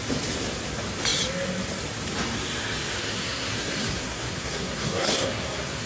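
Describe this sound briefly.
Steady hiss of a milking machine running in a small-ruminant milking parlour.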